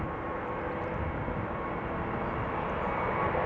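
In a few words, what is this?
jet airliner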